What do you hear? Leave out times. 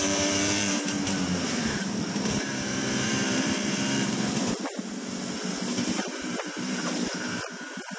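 Motor scooter engine running on the move.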